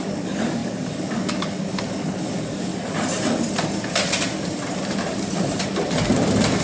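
Takeuchi excavator's diesel engine running under load, with scattered knocks and crunches of concrete and rubble. Near the end there is a louder, deeper crash of heavy demolition debris.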